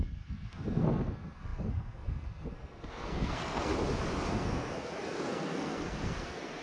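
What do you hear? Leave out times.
Small waves washing up a sandy beach, with wind buffeting the microphone.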